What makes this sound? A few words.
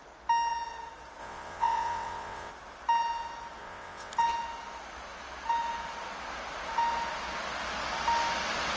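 crossing bell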